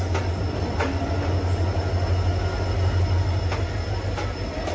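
Indian Railways passenger coaches rolling past close by: irregular sharp clacks of the wheels over rail joints over a steady low rumble, with a thin high wheel squeal that dies away near the end.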